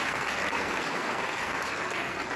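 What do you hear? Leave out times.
Audience applauding.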